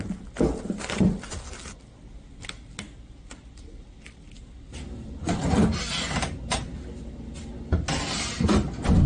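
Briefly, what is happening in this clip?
Kitchen handling sounds: a silicone microwave lid is set over a ceramic baking dish with a few clicks and knocks. Later come scraping and knocking around a microwave oven.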